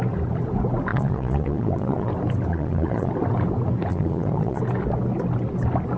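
Subliminal affirmation track: a steady low hum, the delta-wave tone, under a dense, even rumbling wash, with faint scattered high ticks.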